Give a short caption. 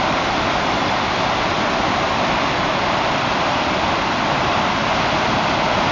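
San Rafael Falls, a large waterfall, pouring over a cliff: a loud, steady, even rush of falling water and spray.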